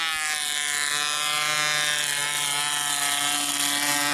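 18V cordless twin-blade hand planer running under load while taking a 1 mm-deep cut along a wooden board: a steady, loud motor and cutter-head whine. Near the end it falls in pitch and stops as the planer is switched off.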